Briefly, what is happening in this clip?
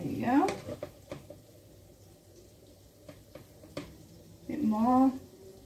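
A few light clicks and taps of a serving spatula against a ceramic plate and the rice colander as rice is served, over a faint steady low hum.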